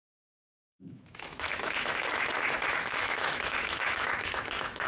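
Audience applauding: many hands clapping start about a second in, build quickly and die away near the end.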